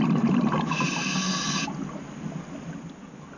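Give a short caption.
Scuba diver breathing through a regulator underwater.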